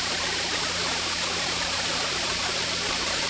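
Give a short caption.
Continuous 8481 Hz sine-wave test tone, one high-pitched pure note held at a steady level, played to test or clear dust and water from a speaker.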